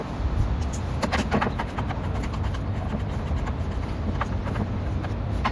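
Scattered light clicks and taps as hands work on the engine of a STIHL FS250 brush cutter, with a cluster about one and a half seconds in and another near the end, over a low steady rumble.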